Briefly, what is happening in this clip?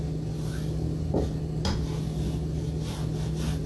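Wooden rolling pin rolling out dough on a floured wooden board, with soft rubbing and scattered knocks as the pin and dough are set down and flipped.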